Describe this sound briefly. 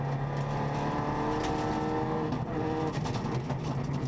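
Rally car's engine heard from inside the cabin, revving up again and again and dropping in pitch at each gear change, with the car being driven hard on a stage.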